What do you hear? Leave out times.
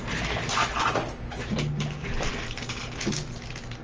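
Trading-card packs and cards handled by hand: wrapper crinkling and cards clicking and riffling as a stack is shuffled through.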